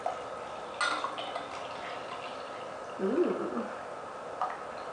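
Water poured from a stainless steel bottle into a drinking glass, with one sharp clink about a second in.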